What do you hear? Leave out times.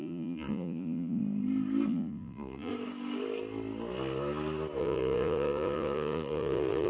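Dirt bike engine revving hard under race load.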